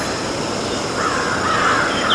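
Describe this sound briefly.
Outdoor insect chorus: a steady high-pitched trill.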